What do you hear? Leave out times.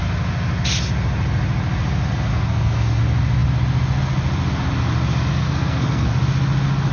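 Metra MP36PH diesel locomotive's EMD 16-cylinder two-stroke engine idling.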